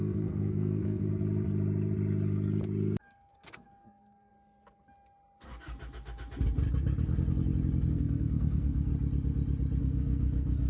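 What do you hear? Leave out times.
Turbocharged Toyota Celica's boosted 1ZZ four-cylinder engine idling steadily, with two short blips of the throttle.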